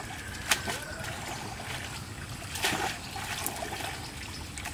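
Pond water splashing and trickling as a cast net is lifted and dunked in shallow water, with three short sharp splashes: about a second in, near the middle, and at the end.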